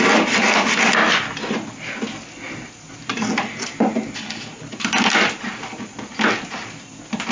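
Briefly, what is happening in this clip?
Knife sawing through stale, crusty bread rolls on a wooden board: repeated rasping strokes through the crust, with sharp knocks where the blade meets the board.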